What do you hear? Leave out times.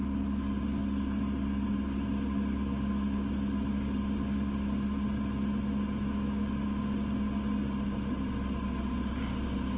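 Single-engine light aircraft's piston engine and propeller droning steadily at cruise power, heard from inside the cabin.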